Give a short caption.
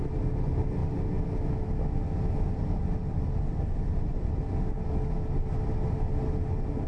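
Scania K340 coach under way, heard from inside the cabin: a steady low rumble of diesel engine and road noise with a constant whine running through it.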